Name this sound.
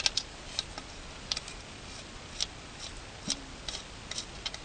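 hand tool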